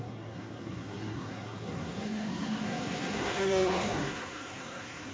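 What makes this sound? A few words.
RC airplane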